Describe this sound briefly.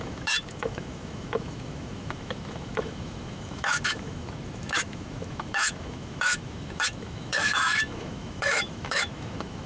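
A utensil scraping and clinking against a small metal camping pot as glass noodles are pushed out into a plastic bowl.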